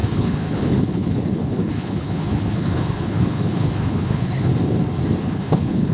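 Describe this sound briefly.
Motorcycle engine running steadily as it rides along.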